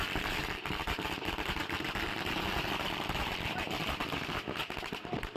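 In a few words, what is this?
firecracker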